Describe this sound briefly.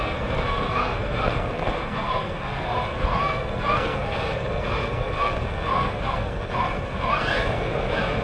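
Motor whine of an RC car, gliding up in pitch again and again as it speeds up and dropping back as it slows, over a steady low rumble of its tyres on the road picked up by a camera mounted on the car.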